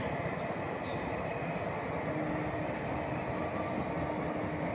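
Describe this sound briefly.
Indian Railways passenger train coaches rolling past with a steady rumble of wheels on rail.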